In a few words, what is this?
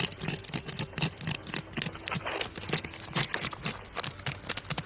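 scraping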